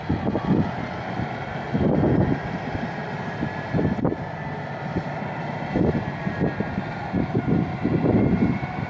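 Caterpillar D9 bulldozer's diesel engine running at a distance as it pushes soil, a steady mechanical hum. Gusts of wind buffet the microphone in irregular low rumbles that are the loudest thing heard.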